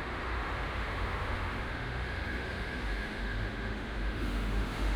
Xida Rd., East Dist., Hsinchu City - the underground passage
Walk through the underground passage, Traffic sound
Hsinchu City, East District, 新竹市西大路人行地下道, January 2017